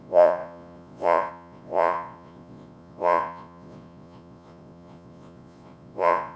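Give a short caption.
Dogs left outside barking.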